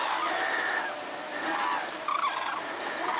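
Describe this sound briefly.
A flock of common cranes calling in flight: many short trumpeting calls, overlapping and coming in uneven bunches, faint.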